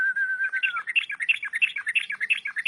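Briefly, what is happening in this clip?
Yellow-vented bulbul (trucukan) singing loudly.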